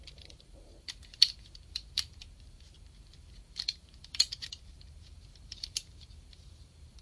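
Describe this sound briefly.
Hard plastic parts of an SMP GaoKing figure clicking and clacking as they are fitted together and its joints are moved. The clicks come in scattered groups.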